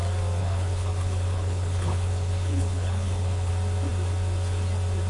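Steady low electrical hum, a mains hum carried on the recording, unchanging throughout.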